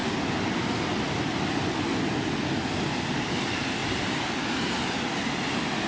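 Waterfall rushing steadily into a pool below, a loud, even roar of falling water.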